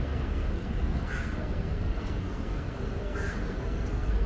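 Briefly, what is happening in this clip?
A crow cawing.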